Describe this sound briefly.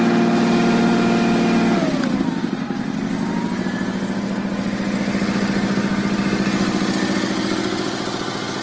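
Sears 18/6 Twin garden tractor's twin-cylinder engine running steadily just after a cold start in freezing weather.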